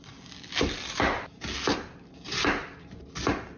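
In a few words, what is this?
knife chopping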